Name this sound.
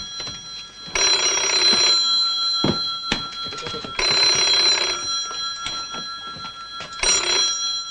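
telephone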